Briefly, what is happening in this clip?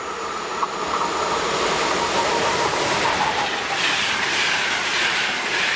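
A train passing at speed through a station.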